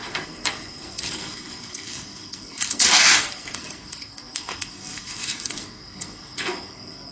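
Clicks and light knocks of plastic lab ware (culture flasks, tubes and tube racks) being handled on a steel work surface. About two and a half seconds in comes one loud rustling, tearing noise lasting about half a second. A faint steady high whine runs underneath.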